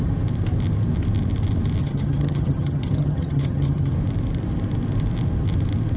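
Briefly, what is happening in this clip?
A car driving at a steady speed: a continuous low rumble of engine and road noise that holds even throughout.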